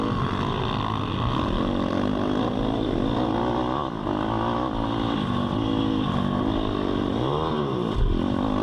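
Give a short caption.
Pit bike's single-cylinder four-stroke engine heard from on board while racing, its pitch rising and falling again and again as the rider revs through the gears.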